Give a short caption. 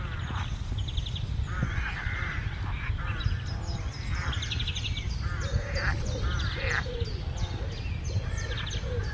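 Many birds chirping and calling at once, a dense chorus over a steady low rumble.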